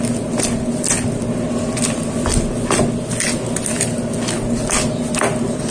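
Spatula stirring thick semolina batter in a plastic bowl: soft wet squishing with irregular light clicks of the spatula against the bowl, the sharpest about half a second in and near the end, over a faint steady hum.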